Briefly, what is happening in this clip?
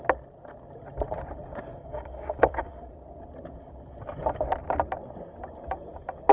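Underwater sound on a scuba spearfishing dive.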